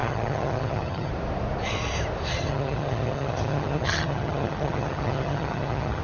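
Steady low rumble of outdoor ambient noise, with a few brief high scratchy sounds about one and a half seconds in and again about three and a half seconds in.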